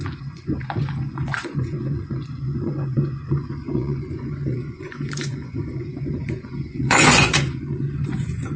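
Metal ladle clinking and scraping faintly in an enamel soup pot as soup is ladled into a bowl, with one louder clatter about seven seconds in. A low steady hum runs underneath.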